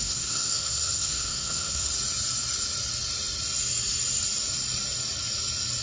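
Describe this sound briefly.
Tap water running steadily into a sink basin.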